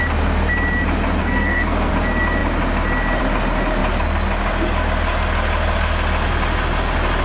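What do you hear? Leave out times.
Volvo L120F wheel loader's diesel engine running steadily as the machine drives.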